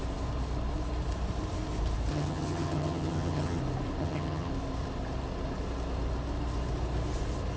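Steady low rumble of a car's engine running, heard from inside the cabin.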